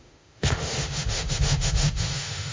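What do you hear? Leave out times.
Paper being rubbed and pressed down against a journal page to stick a round paper label in place.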